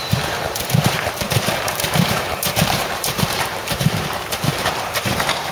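Hoofbeats of a Canadian Warmblood horse cantering on soft arena footing: dull thuds in a steady rhythm, about three strides every two seconds.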